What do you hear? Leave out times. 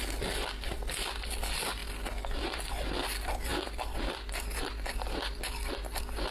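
Close-miked crunching of ice balls coated in passion fruit pulp, bitten and chewed, heard as a dense run of sharp cracks and crackles.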